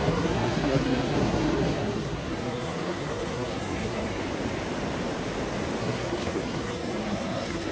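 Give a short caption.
Steady rushing of a fast-flowing river running over rocks.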